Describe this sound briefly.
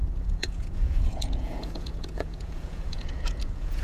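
Plastic fish lip-gripper clicking and rattling as it is worked open and clamped onto a smallmouth bass's jaw to weigh the fish, a series of sharp irregular clicks over a steady low rumble.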